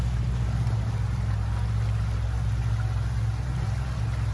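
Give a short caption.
Motorboat engine running steadily under way, a loud low drone, with a rushing hiss over it.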